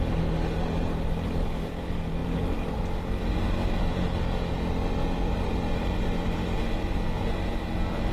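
KTM Duke 250 motorcycle's single-cylinder engine running steadily while riding, with wind rush over the helmet.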